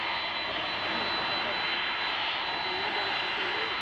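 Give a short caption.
Jet airliner engine noise.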